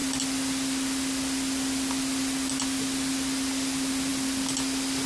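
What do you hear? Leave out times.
Four faint computer mouse clicks, each a quick double tick, as the shutdown menu is opened and Shut Down is chosen. A steady low hum runs underneath.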